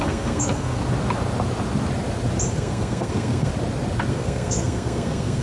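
Northern cardinal giving faint, short, high chip notes, one about every two seconds, three in all.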